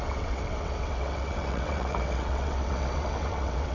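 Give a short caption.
Triumph adventure motorcycles running steadily at low speed on a gravel track: a constant low engine hum under an even hiss of road noise, with a few faint clicks.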